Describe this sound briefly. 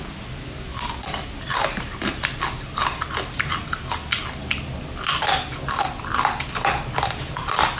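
Close-up crunching and chewing of small whole crabs, shells and all: irregular sharp cracks come in clusters as each crab is bitten and chewed.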